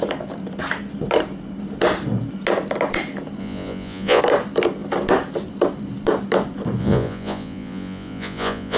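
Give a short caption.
Hard plastic marble-run pieces and building blocks being handled and fitted together: irregular clicks, knocks and scrapes of plastic on plastic.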